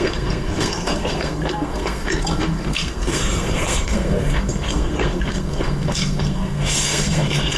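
Two people chewing and biting food close to the microphone, with many small wet mouth clicks and crunches: braised beef ribs, which are tough, and crisp cucumber-pepper kimchi. A steady low hum runs underneath.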